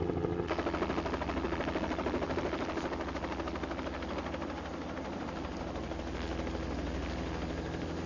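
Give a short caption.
Helicopter passing overhead, its rotor chopping in a steady, rapid beat.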